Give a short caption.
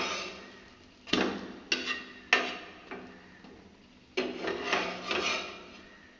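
A spatula scraping and clacking against a nonstick frying pan as it works under a slice of egg-fried bread and lifts it out.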